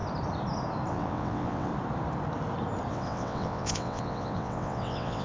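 Lakeside outdoor ambience at dawn: a steady background rush with small birds chirping now and then. A sharp double click comes about three and a half seconds in.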